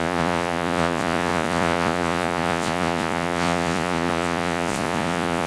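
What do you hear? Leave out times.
Steady rush of a glacial meltwater cascade pouring down the rocks beside a tidewater glacier, with a few faint light ticks over it.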